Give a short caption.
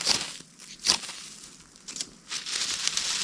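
Dry grass and dead leaves crumpled and rustled by hand while tinder is packed into a fire lay.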